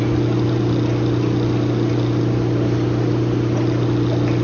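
Steady low hum of room tone, even throughout, with no distinct event.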